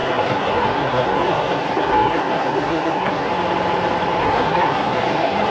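Truck diesel engine idling steadily: a low hum with a steady whine above it.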